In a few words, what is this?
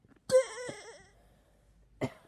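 child voice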